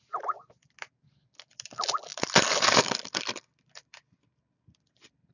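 Crinkling and tearing of plastic or foil wrapping as a trading-card pack is handled and opened, loudest for about two seconds in the middle, with light clicks of cards being handled before and after.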